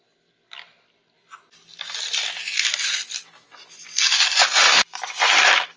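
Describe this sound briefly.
Electric toothbrush packaging being opened by hand: paper and plastic wrapping crinkling and tearing in several bursts.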